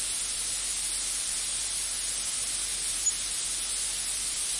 static noise2
This is the same static noise clip, but normalized to 0 dB with Audacity.
Turn the volume down, when listening this one. This is loud!
radio, noise, hiss, Static